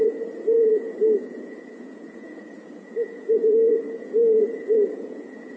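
An owl hooting: a run of short, low hoots at the start, then a second run from about two and a half seconds in, some notes drawn out and sagging slightly in pitch at the end.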